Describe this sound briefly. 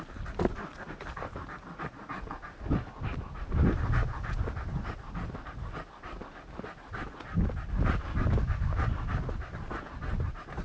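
Hunting hound panting hard, winded from running deer on a dog drive.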